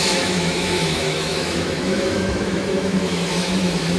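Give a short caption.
Vacuum cleaner running steadily, a constant drone with a low hum.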